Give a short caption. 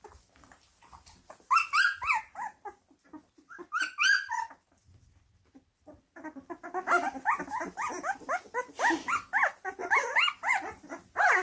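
Two-week-old flat-coated retriever puppies squeaking and whining, many short high calls overlapping.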